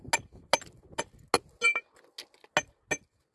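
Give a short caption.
Stones being handled and set in place by hand: irregular sharp clicks and clinks of stone knocking against stone, with a few duller thuds.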